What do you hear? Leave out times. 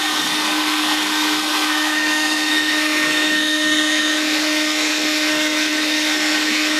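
CNC router spindle running with a steady whine and an even rushing hiss while it carves lettering into a wooden bowl.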